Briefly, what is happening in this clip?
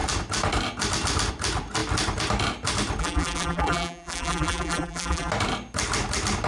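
Zeta manual typewriter being typed on.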